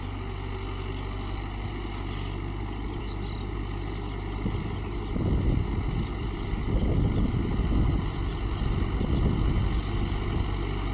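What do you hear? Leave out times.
Mahindra Yuvo Tech Plus 575 DI tractor's diesel engine running steadily.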